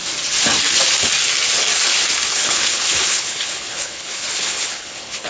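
Thin plastic shopping bag crinkling and rustling as it is handled and opened, busiest in the first few seconds and fading toward the end.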